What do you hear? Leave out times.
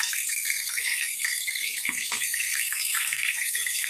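Chicken pieces and small potatoes sizzling and bubbling in paprika sauce in a pan, a steady hiss with scattered small pops.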